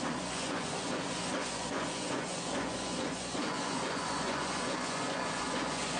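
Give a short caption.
Canon PIXMA MG7170 inkjet multifunction printer running a copy job: a steady hum with a regular series of mechanical clicks as the sheet is fed out.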